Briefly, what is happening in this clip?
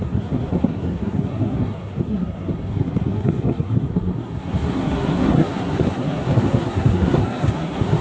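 Kubota DC-105X combine harvester's diesel engine and threshing machinery running steadily while it harvests rice, mixed with heavy wind buffeting on the microphone.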